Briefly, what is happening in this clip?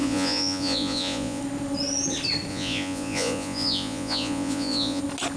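Small birds chirping and whistling over and over in short, high, often falling notes.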